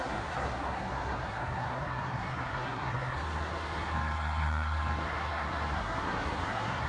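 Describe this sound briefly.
Highway traffic: steady tyre and engine noise as cars and semi trucks pass.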